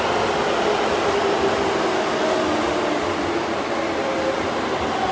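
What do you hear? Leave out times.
Keisei 3700 series train running into an underground platform, its Toyo GTO-VVVF inverter drive whining over the rumble of the wheels.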